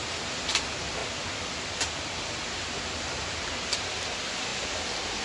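Steady rush of flowing water from a nearby mountain stream, with three short sharp knocks, at about a half, two and four seconds in.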